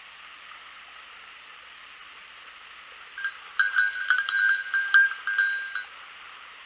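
A bell on a hunting dog's collar rings with quick, irregular clanks for about two and a half seconds, starting about three seconds in, as the dog moves through the bracken.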